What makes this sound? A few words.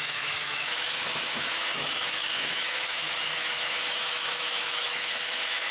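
angle grinder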